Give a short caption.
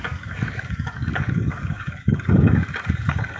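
Bicycle riding over a rough dirt path with roots, the frame and wheels rattling and knocking over irregular bumps, with wind buffeting the microphone.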